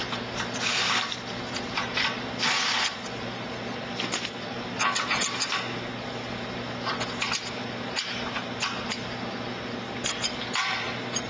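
A cordless drill driver runs in two short bursts, loosening a hose-clamp screw on a texture sprayer's fluid tube, followed by scattered metal clicks and clinks as the clamp is worked loose by hand, over a steady low hum.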